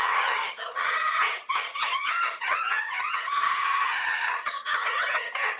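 Double yellow-headed Amazon parrot calling loudly in a long chattering run of squawks and whistles. Around the middle come quick up-and-down warbled notes, then a held whistled note.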